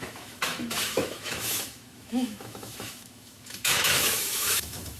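A wall oven door is pulled open with a click, then a metal baking pan is handled on the oven rack, with a knock about a second in and a metallic scrape about four seconds in as the pan is slid out.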